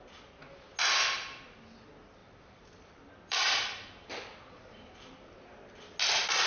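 10-metre match air pistols firing on the range: four sharp shots, the last two close together near the end, each with a short ringing tail, plus a fainter shot in between.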